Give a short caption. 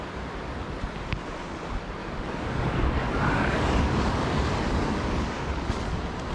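Sea surf washing against a rocky shore, with wind buffeting the microphone.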